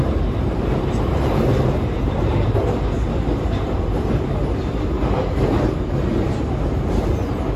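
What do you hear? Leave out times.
Beijing Subway Line 2 train running between stations, heard from inside the passenger car: a steady, loud rumble of wheels on rail and running gear that swells and eases a little.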